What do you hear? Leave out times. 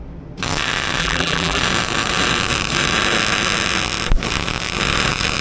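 Electric arc welding on a steel bucket.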